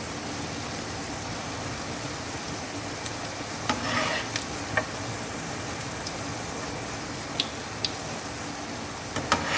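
Egg-coated potato patties sizzling steadily in hot oil in a shallow pan, with a few short clicks and scrapes of a steel slotted spoon against the pan as patties are lifted out.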